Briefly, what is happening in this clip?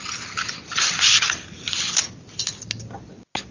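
Rustling and clicking handling noises picked up by a participant's open microphone on a video call.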